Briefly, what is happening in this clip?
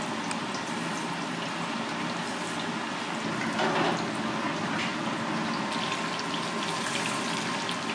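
Coated fish pieces deep-frying in hot oil: a steady sizzle full of fine crackling and popping.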